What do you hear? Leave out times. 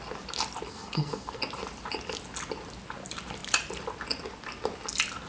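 Close-miked wet chewing and lip-smacking, with sticky squelches of fingers scooping sauce-soaked squid and rice, as a mouthful of spicy stir-fried squid is eaten by hand. The small wet clicks come thick and steady throughout.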